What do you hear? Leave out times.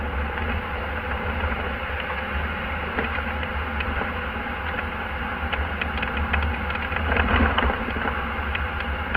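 Van cab interior while driving: steady engine and road noise with a low rumble and an even drone, and scattered light clicks and rattles.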